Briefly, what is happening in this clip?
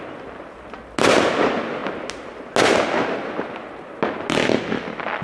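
Aerial fireworks going off.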